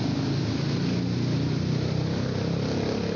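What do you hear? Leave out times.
Steady road traffic noise.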